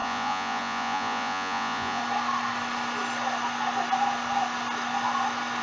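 Handheld hair dryer blowing steadily, a rush of air over a steady low hum, drying wet acrylic paint.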